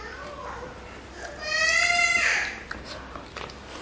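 Two high-pitched, drawn-out vocal calls: a short falling one at the start and a longer, louder one about one and a half seconds in.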